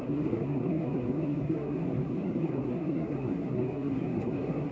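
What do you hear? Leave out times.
Steady cabin roar inside a Boeing 747-400 airliner descending on approach: engine and airflow noise heard from a window seat.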